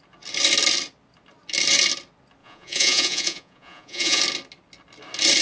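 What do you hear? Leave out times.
Tic Tac mints rattling and clattering in the turning plastic drum of a toy washing machine.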